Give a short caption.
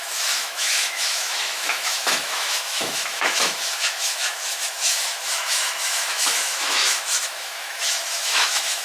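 Silicone brush rubbing oil across a hot cast iron stove top in repeated short, irregular strokes, seasoning the surface.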